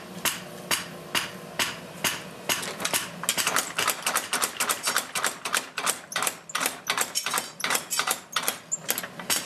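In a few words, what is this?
forging hammer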